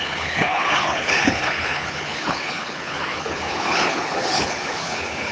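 Brushless electric motors of large-scale RC cars whining, rising in pitch as they accelerate, over a steady noisy hiss, with a few short sharp knocks.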